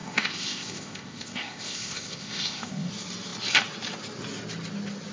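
A sheet of paper being handled and folded by hand on a wooden table: soft rustling, with two sharp crackles, one about half a second in and a louder one near four seconds, as creases are pressed.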